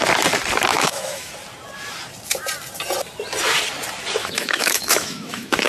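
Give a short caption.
A plastic food pouch crinkling while freeze-dried chicken dog food is crumbled by hand and dropped into stainless steel bowls, in irregular rustling, crunching bursts.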